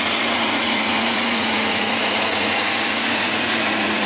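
Stock gas-engine pickup truck's engine running hard at high, steady revs under load while pulling a weight-transfer sled, with a constant engine note that begins to drop just at the end. The announcer suspects the truck has a weak clutch.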